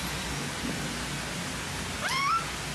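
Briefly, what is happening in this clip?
Young kittens mewing.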